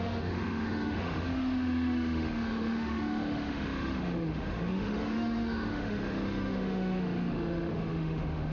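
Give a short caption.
Opala race car's 4.1-litre straight-six running hard at high revs, heard from inside the cabin.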